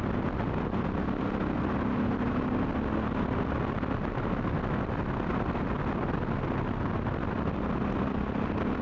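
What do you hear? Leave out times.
Motorcycle engine running at steady road speed, mixed with wind rushing over the microphone.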